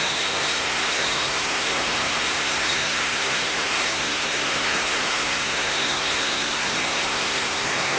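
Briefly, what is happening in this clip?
Jet funny car's turbine engine running at the starting line.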